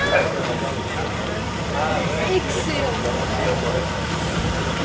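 A car engine idling steadily, with people talking nearby.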